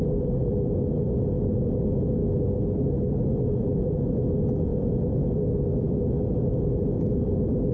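Steady in-flight cabin noise of an Airbus A321neo heard beside the wing: a low, even rumble of CFM LEAP-1A turbofan engine and airflow noise, with a steady hum in its middle and a faint high whine.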